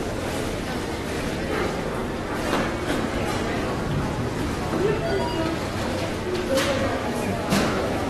The checkout area of the sopping center "City Center" in the early afternoon.